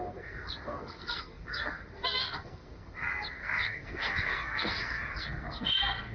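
Repeated short animal calls, some harsh, coming in scattered bursts.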